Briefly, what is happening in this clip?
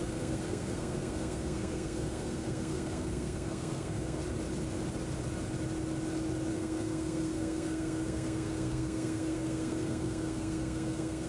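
Steady mechanical hum with one constant mid-pitched tone and a fainter higher one, over an even rushing noise of falling water, from a water-strobe rain installation running.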